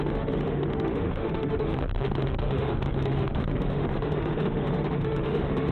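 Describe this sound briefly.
TM K9 125cc water-cooled two-stroke shifter kart engine running hard at racing speed. Its note holds mostly steady.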